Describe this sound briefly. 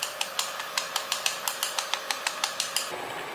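A pot of water boiling steadily around matcha noodles, with a bubbling hiss throughout.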